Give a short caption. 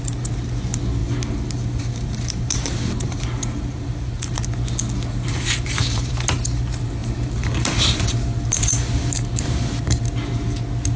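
Scattered small metal clicks, taps and scrapes of an Allen key and loose steel parts (end bracket, pin) being worked against the body of an air-blowing pneumatic valve during disassembly.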